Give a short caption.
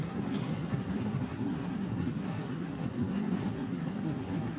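Steady low hum of a running motor, unchanging throughout.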